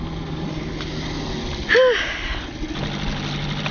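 Small outboard motor on a dinghy idling steadily just after being pull-started. A short pitched call, like a brief voice, sounds about two seconds in.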